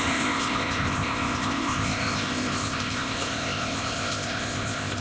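Mini tractor running steadily, an even engine-like drone with a low hum, as it pulls a cultivator through soil.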